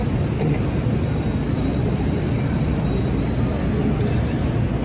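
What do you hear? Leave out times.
Steady murmur of crowd chatter and background voices.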